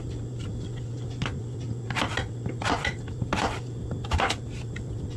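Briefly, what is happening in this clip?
Chef's knife cutting zucchini on a plastic cutting board: irregular knocks of the blade hitting the board.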